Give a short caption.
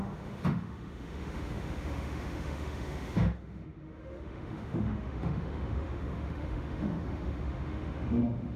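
VTN CI13000 hydraulic scrap shear on an excavator crushing and cutting a large steel pipe. The excavator's diesel engine runs steadily under load, broken by about ten sharp metallic cracks and clanks at irregular intervals as the jaws bite into and buckle the steel.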